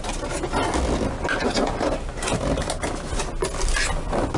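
Hands handling a cardboard box: scattered rustling and scraping of cardboard, with a few light sharp knocks.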